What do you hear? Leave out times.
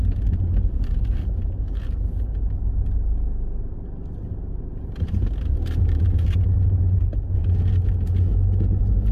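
Car driving slowly, heard from inside the cabin.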